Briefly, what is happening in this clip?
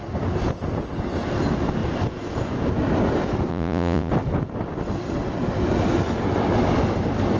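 Norfolk Southern intermodal freight train passing at speed.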